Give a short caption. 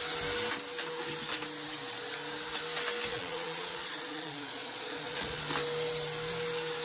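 Bissell PowerForce upright vacuum cleaner running steadily on carpet, with a scattering of sharp clicks and rattles as small hard objects such as coins are sucked up.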